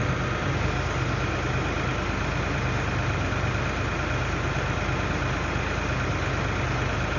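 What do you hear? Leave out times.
Silage baler running steadily under power, a continuous engine-and-drive drone with a steady high whine, as it packs a bale of chopped maize and wraps it in film.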